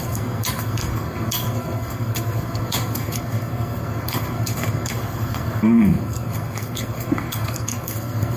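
Snow crab leg shells cracking and snapping in a string of sharp, irregular clicks as they are broken apart by hand. About five and a half seconds in there is a short hummed "mm", and a low steady hum runs underneath.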